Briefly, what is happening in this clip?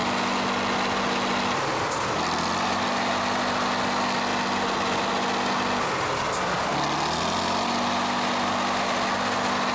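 Tatra 8x8 trial truck's diesel engine working under heavy load in deep mud.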